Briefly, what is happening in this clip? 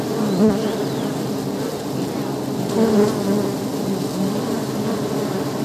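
Buzzing of many honeybees flying around, individual buzzes swelling and fading as bees pass.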